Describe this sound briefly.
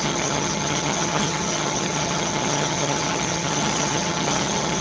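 Bus's diesel engine idling steadily while the bus stands, heard from the back seat inside the bus. It makes a low, even hum with a faint steady whine above it.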